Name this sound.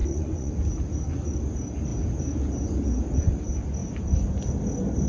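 airliner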